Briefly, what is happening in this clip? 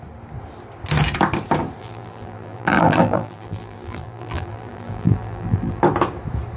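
Rotted wooden trowel handle being pried and split off its steel tang with a screwdriver in a bench vise: irregular cracking, scraping and splintering of old wood against steel, with a handful of sharp, louder knocks.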